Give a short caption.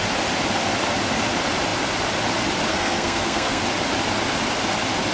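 Steady rush of water tumbling over the boulders of a rocky stream.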